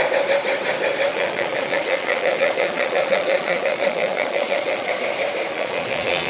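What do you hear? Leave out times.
O scale model trains running past on two-rail track.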